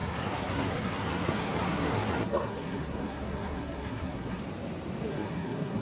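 Steady noise of city street traffic. About two and a half seconds in it cuts abruptly to a duller, slightly quieter noise.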